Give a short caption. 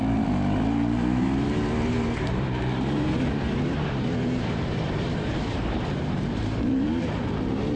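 Husqvarna enduro motorcycle engine under hard riding, its pitch climbing and dropping again and again as the throttle is opened and closed.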